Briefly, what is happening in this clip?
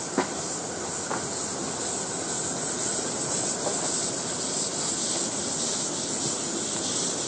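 7¼-inch gauge miniature steam locomotive approaching and passing, its steam hissing and growing louder.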